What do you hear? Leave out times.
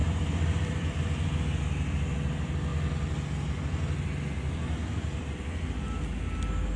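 A steady low drone like a motor vehicle's engine running.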